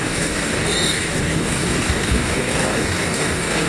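Idling vehicle engines, a steady low rumble with an even background noise around it.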